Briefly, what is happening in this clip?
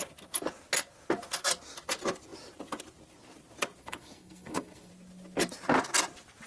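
Small metal clicks and taps as a cable clamp is fitted into a knockout in the heater's sheet-metal wiring compartment.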